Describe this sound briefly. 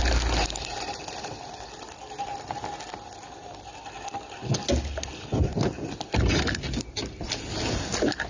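Spinning reel being cast and retrieved: scattered clicks and knocks from the reel and rod being handled.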